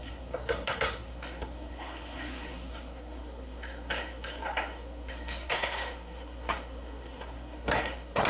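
Wooden spoon scooping and scraping in a stainless steel Instant Pot inner pot and a slow cooker, with scattered clinks and knocks against the pot rims; the loudest knocks come near the end.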